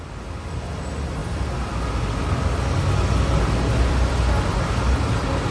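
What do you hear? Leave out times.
Street traffic.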